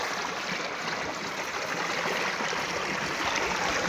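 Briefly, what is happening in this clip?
Rain-fed seasonal stream rushing and splashing over rock in shallow cascades: a steady running-water noise.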